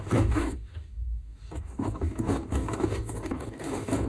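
A blunt knife slitting the packing tape along the seam of a cardboard shipping box, a scraping, tearing sound. There are a few knocks at the start, a short pause, then steady cutting from about two seconds in.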